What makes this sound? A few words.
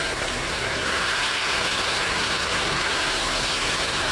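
frying steak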